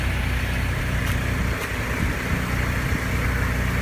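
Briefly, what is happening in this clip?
Toyota HiAce minibus running, heard from inside the cabin: a steady low engine and road hum with scattered knocks and rattles.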